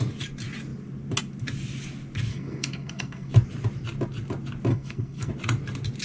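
Small screwdriver backing screws out of the metal shield on a 3.5-inch hard drive: a run of light, irregular metal clicks and scrapes, with one sharper click about three and a half seconds in.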